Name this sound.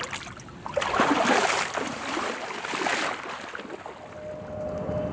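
water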